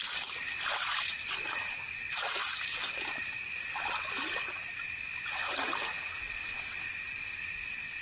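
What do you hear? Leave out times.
Night insects, crickets, trilling steadily at a high pitch.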